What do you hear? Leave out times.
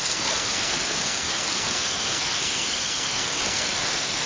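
Power grinders grinding the rusty steel blade of a butcher's cleaver.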